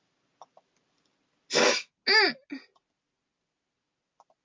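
A person sneezing once, about two seconds in: a sharp noisy burst and then a short voiced sound falling in pitch.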